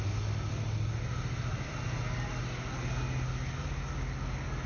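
Steady low drone of a ship's engine, a constant hum that does not change in pitch, under an even hiss.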